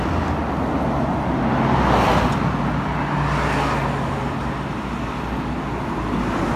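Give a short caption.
Road traffic.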